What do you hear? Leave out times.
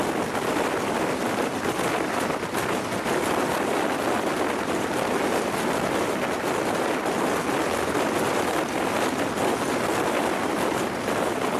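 Steady rush of wind buffeting a microphone held out of the window of a High Speed Train running at speed, mixed with the train's running noise.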